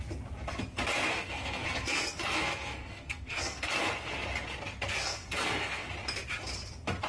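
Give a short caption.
Stainless steel pots, bowls and containers knocking and clanking as they are handled.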